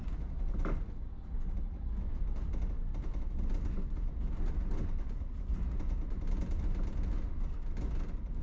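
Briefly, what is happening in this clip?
Double-decker bus driving in city traffic, heard from the upper deck: a continuous low rumble with frequent clicks and rattles from the bodywork and fittings.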